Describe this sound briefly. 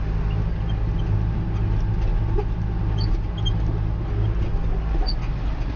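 Tractor engine running steadily while driving, a constant low hum with light clicks and rattles.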